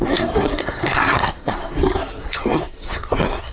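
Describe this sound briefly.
Close-miked crunching and chewing of crushed ice mixed with matcha and milk powder: a dense, continuous run of crisp cracks and crunches. A wooden spoon scoops through the ice in a plastic bowl between bites.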